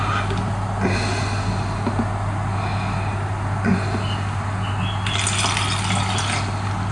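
Dark tanning liquid poured from a small bottle into a plastic lotion bottle: faint trickling, with a few light clicks and rattles as the plastic bottles and pump cap are handled.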